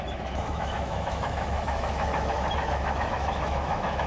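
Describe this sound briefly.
Shantui DH17-C2 crawler bulldozer working: its diesel engine runs steadily under load with the rapid clatter of its steel tracks.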